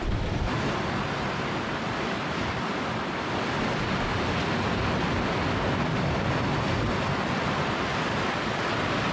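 Sea waves washing steadily against the rocks, with crosswind gusting on the microphone.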